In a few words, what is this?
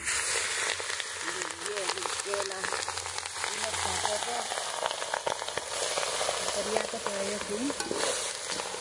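frying food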